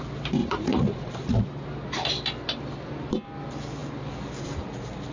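Clatter and knocks of a metal rice-cooker pot and tray as cooked rice is scooped out by hand, ending with one sharp knock just before three and a half seconds in, over a steady low hum.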